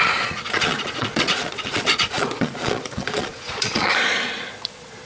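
Handling noise as the rubber-capped oil dipstick is worked out of the fill neck on a Polaris Sportsman 500: scattered clicks and knocks against the plastic body panel, with a breathy rasp near the start and again about four seconds in.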